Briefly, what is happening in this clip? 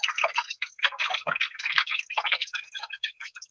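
Battered cod pieces deep-frying in hot oil, sizzling with a dense, irregular crackle of small pops.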